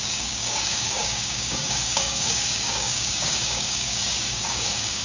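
Minced garlic and diced onions sizzling steadily in freshly melted butter and oil in a skillet, with a utensil stirring and scraping the pan a few times.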